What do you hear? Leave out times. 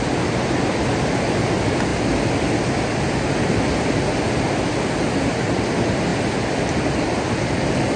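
Steady rushing of a river: an even, unbroken wash of flowing water.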